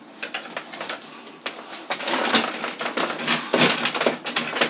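Rustling and clatter of hands handling a chair cushion and small items on a table: a quick run of small clicks and taps, busiest in the second half.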